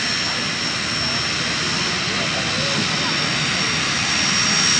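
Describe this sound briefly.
Pilatus PC-6 Porter's engine and propeller running as the aircraft taxis, a steady drone with a high whine that rises slightly.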